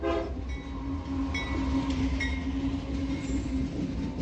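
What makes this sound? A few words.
freight train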